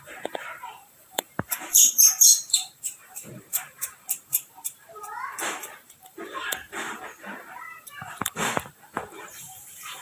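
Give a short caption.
Baby macaque calling.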